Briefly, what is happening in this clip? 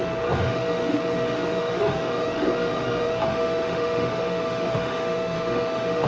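Homemade 3D printer's stepper motors running as the nozzle lays down PLA, a steady whine of several tones with faint regular ticks.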